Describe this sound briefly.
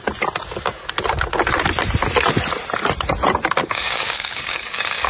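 Water poured from a plastic bottle sizzling and crackling on a bicycle's overheated rear coaster-brake hub, under a steady high hiss. The brake has overheated and burnt from braking down a long mountain descent.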